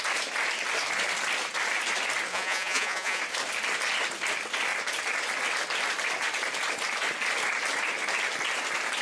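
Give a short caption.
Audience and cast applauding, a dense, steady clapping of many hands that does not let up.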